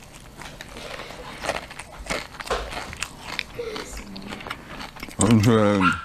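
Crisp crunching and crackling as beer-battered fried ocean perch is bitten and chewed: many short crackles in quick succession. Near the end a loud voice cuts in briefly.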